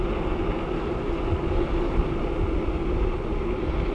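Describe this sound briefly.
Wind rushing over an action camera's microphone on a moving Electra Townie 7D bicycle, with tyres rolling on asphalt and a steady low hum underneath.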